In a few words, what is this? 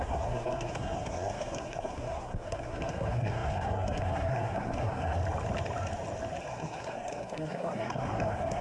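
underwater noise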